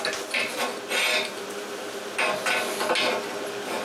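Steel brackets and fittings clinking and scraping against each other and against a steel tube go-kart frame as they are positioned by hand: several short clinks, a longer scrape about a second in, and more clinks around two and a half to three seconds, over a low steady hum.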